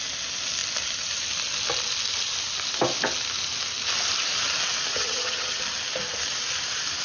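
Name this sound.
frying food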